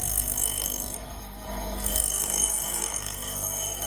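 Grinding wheel grinding a metal bracket, a steady high-pitched whine of metal against the wheel. It eases off about a second in and comes back at full strength about two seconds in.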